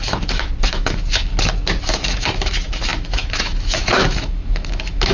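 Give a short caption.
Oracle cards being shuffled by hand: a quick, uneven run of crisp card flicks and slaps.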